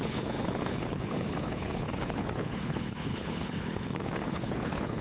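Wind rushing over the microphone on a moving motorcycle, with the motorcycle's engine running steadily underneath.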